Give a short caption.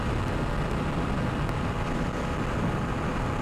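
Aprilia RS 125's single-cylinder four-stroke engine running steadily at high revs near its top speed of about 120 km/h, mixed with constant wind and road noise from riding at that speed. The engine note holds an even pitch throughout.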